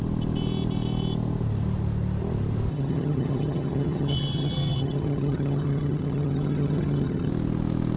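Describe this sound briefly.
A motorcycle engine runs steadily alongside over road and wind noise.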